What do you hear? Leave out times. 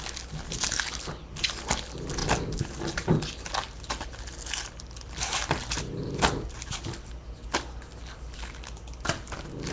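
Plastic wrapping and foil trading-card packs crinkling and crackling as a card box is opened and its packs are handled.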